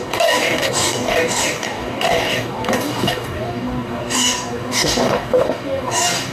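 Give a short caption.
A metal spoon scraping and knocking inside an opened tin can of cream as the last of it is emptied out, a string of short scrapes and clinks.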